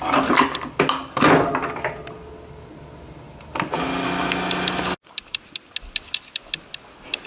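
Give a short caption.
Handling clatter with a few loud knocks.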